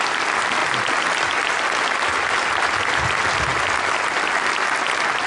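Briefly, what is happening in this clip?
Large auditorium audience applauding, a dense steady clapping that swells up just before and holds through.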